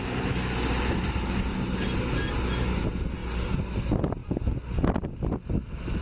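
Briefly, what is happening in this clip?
John Deere 2850 tractor's four-cylinder diesel engine running steadily under load while pulling an offset disc harrow.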